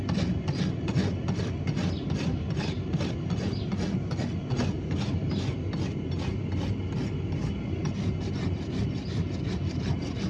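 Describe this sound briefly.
Farrier's rasp filing a horse's hoof in rapid, even strokes, dressing the hoof after the trim.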